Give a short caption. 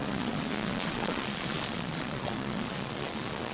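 Surf washing and breaking against jetty rocks.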